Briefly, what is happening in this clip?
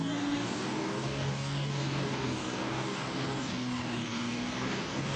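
Mercedes-Benz Unimog's diesel engine pulling the truck through deep mud, heard from inside the cab.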